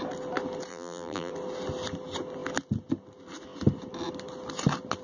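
Fingers handling and peeling layers of a homemade paper package: faint paper rustling with scattered small crackles and taps, over a thin steady hum.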